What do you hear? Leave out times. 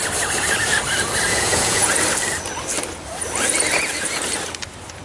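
Electric motor and gear drivetrain of a radio-controlled rock crawler whining under load as it climbs a rocky dirt slope, the pitch wavering with the throttle.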